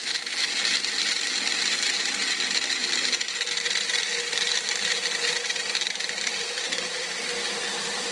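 Magic Bullet personal blender motor running steadily with its cup held down on the base, a continuous whirr with a faint whine that rises slightly in pitch as it blends.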